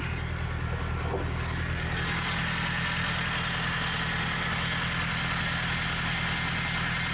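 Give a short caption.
Nissan Skyline DR30's FJ20ET turbocharged 2.0-litre inline-four idling steadily.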